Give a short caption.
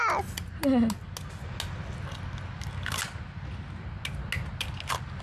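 Kitchen knife cutting and cracking open a sea urchin's shell.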